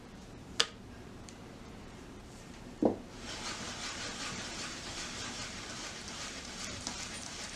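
A block of red earthenware clay set down on a wooden board with a thud about two and a half seconds in, then pushed and rubbed against the board in a steady scraping rub. A sharp click about half a second in.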